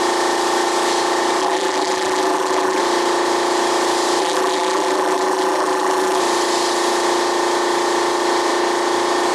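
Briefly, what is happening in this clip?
Gravity-feed paint spray gun hissing as it sprays a coat, over a steady machine hum.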